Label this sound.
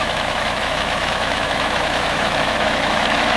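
tractor engine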